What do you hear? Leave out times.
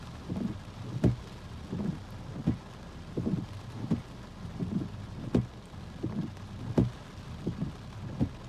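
Rain falling on a car, heard from inside the cabin.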